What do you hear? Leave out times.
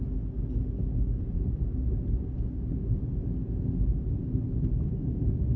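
Car cabin road noise.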